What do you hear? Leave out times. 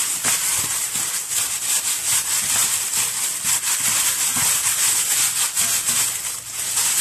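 Raw chicken wings being mixed by a plastic-gloved hand in marinade in a stainless steel bowl: an irregular, continuous run of wet squelches and small slaps as the meat is turned and squeezed to coat it.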